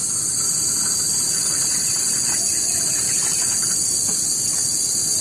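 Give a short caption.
Steady high-pitched drone of a forest insect chorus.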